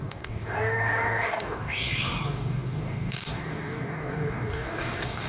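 Huina remote-control toy excavator's small electric motors whirring as the boom and bucket dig into sand and lift a load. A short wavering tone comes about half a second in, and a sharp click about three seconds in.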